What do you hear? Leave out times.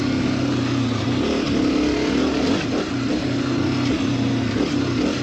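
Honda CRF250F dirt bike's four-stroke single-cylinder engine running on the trail, pitch rising and falling with the throttle.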